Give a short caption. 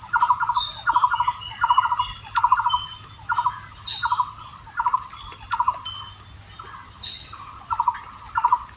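Woodland ambience.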